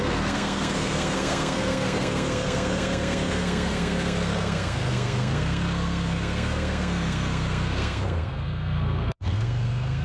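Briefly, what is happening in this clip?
Snorkeled four-wheeler ATV engine revving up and down as it churns through deep mud and water, with a steady wash of splashing under the engine note.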